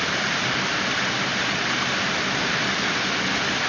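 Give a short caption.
Small waterfall cascading over rocks into a pool: a steady, even splashing of falling water that does not change.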